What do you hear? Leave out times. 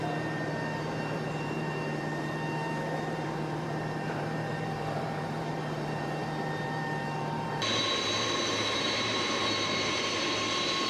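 Twin-turboprop ATR airliner's engine running on the ground, a steady hum with a fixed whine.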